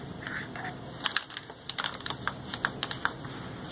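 Small paintbrush tapping and scraping against a plastic paint palette while mixing paint, a scatter of light, irregular clicks with a small cluster about a second in.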